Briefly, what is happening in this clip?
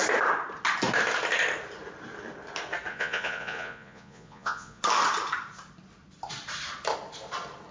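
Plastic stacking cups clattering and bouncing on a kitchen countertop as a cockatoo knocks the cup tower down, in several bursts of knocks.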